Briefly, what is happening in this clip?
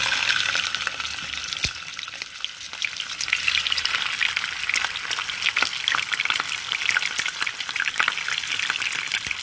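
Whole tilapia frying in hot oil in a frying pan.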